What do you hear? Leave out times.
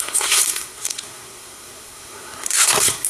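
Clear plastic sleeves of planner sticker kits crinkling as they are handled, in two bursts.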